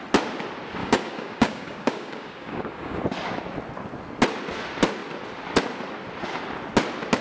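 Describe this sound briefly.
Aerial firework display.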